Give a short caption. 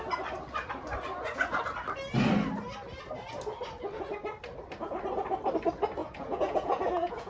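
A flock of hens and roosters clucking without pause.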